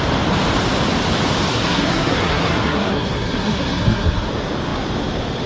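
Ocean waves breaking on rocks below, a steady wash of surf, with wind rumbling on the microphone. A brief low thump about four seconds in.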